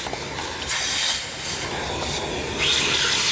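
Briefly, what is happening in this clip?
A vacuum cleaner running as it sucks out dust and debris.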